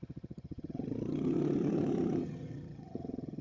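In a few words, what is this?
motorcycle engine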